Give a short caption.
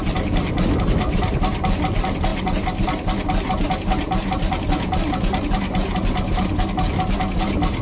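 Vintage stationary engines running with a steady, rapid exhaust beat.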